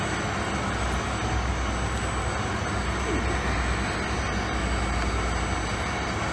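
Steady machinery noise from the equipment of a vacuum-truck waste decant station running: a constant low hum with a few faint steady tones over an even mechanical din.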